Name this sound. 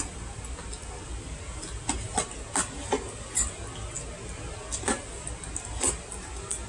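utensil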